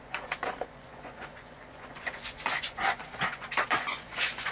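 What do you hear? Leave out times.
Puppy with a plastic bucket on its head scrabbling and batting at a rubber chicken toy on a hard floor: a quick run of clicks and clattering knocks.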